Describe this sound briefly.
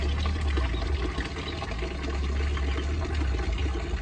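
A thin stream of water pouring into a small pool, splashing steadily.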